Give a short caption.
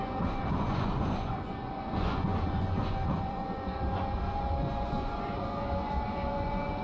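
Electric tram running along the track. Its traction motors give a steady whine of several tones that sag a little and climb again, over the low rumble of wheels on the rails.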